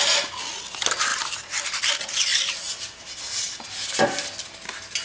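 Cardboard strip sliding and rubbing against an aluminum tube as it is wrapped around it, with irregular scratchy handling noise and a single knock about four seconds in.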